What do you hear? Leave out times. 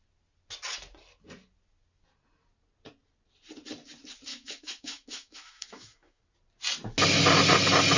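Powder-coating gun spraying black powder paint.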